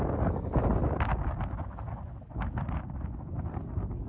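Wind buffeting the microphone: a loud, uneven rumble with scattered short sharp crackles through it.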